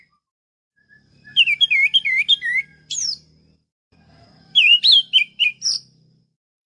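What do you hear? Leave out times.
Orange-headed thrush (anis merah) singing: phrases of clear, quick whistled notes sliding up and down, some ending in a run of rapid repeated notes, with short pauses between phrases.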